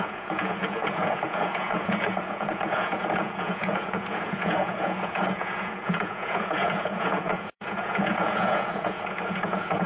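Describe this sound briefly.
Sewer inspection camera's push cable being fed down the drain line, clicking and rattling irregularly over a steady mechanical hum.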